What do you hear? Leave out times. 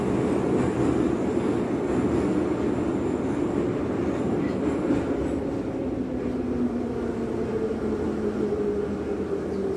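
Kyiv metro train running through the tunnel, heard from inside the car: a loud steady rumble of wheels and motors.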